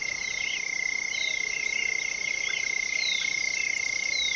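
Outdoor chorus of frogs and insects: a steady high-pitched trill and a steady higher buzz run on, with many short falling chirps scattered over them.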